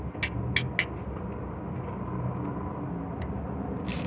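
Handling noise from fingers picking at packing tape on a wrapped tube: three quick light ticks in the first second, then a short scraping rustle near the end.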